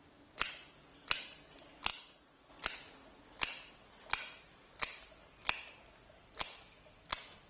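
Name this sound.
hole punch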